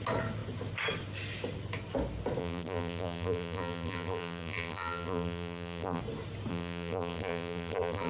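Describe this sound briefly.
Spatula stirring chopped onions in a non-stick pot, knocking and scraping against the pot's side and base in a loose series of soft taps.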